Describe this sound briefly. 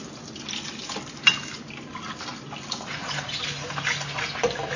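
Kitchen utensil sounds: a small metal spoon tapping and scraping in an aluminium cake pan.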